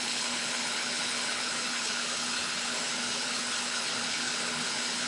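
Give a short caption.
Bench-mounted gas torch burning with a steady hiss, with a steady low hum underneath, as its flame heats a brass tube to melt out the Cerrobend bending filler.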